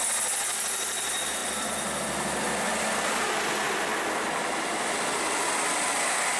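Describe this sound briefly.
Two coupled British Rail Class 159 diesel multiple units accelerating away past the camera, their underfloor Cummins diesel engines running under power.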